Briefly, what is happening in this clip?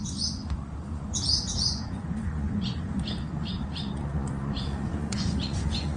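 Small birds chirping outside.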